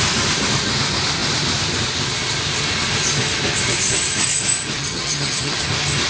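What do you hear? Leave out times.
Loaded coal cars of a long freight train rolling past steadily, wheels clicking over rail joints.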